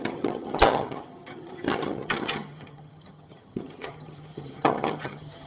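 Irregular sharp clicks and knocks of hard plastic parts being handled on an air conditioner's indoor unit during removal, a handful of them with gaps in between, over faint steady tones.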